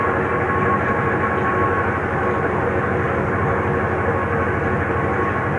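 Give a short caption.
Steady mechanical drone of running machinery, with a faint even hum that does not change.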